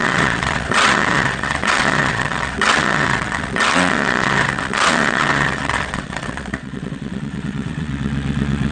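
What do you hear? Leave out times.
Triumph Bonneville Speedmaster's 1200 cc parallel-twin engine being revved hard while stationary, through a Zard slip-on exhaust with its silencer insert removed on a 2-into-2 U-pipe: very loud.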